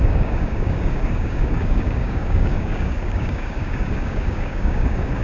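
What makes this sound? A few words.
car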